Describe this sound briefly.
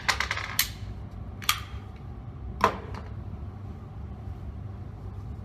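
A SIG P320 X5 pistol being handled and set down after firing.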